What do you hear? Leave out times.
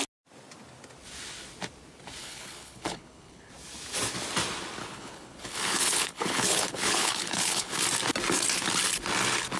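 Hands squishing and kneading slime, making a dense run of small sticky pops and crackles.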